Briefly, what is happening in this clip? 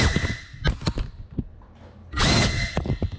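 Cinewhoop FPV drone's small brushless motors whining in short bursts as the throttle is punched and cut, the pitch sliding up and down with throttle.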